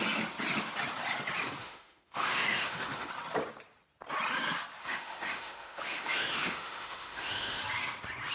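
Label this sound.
toy car motor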